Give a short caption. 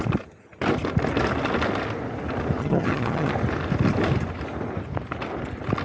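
Electric mountain bike riding fast down a rough gravel trail: tyres rattling over loose stones and the bike clattering over bumps, with wind buffeting the microphone.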